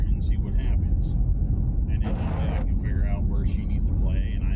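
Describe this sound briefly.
A man talking inside a moving car's cabin, over a steady low rumble of road and engine noise.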